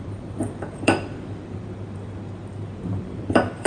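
Light clinks of kitchen dishware: a few short taps, the last and loudest near the end with a brief ring.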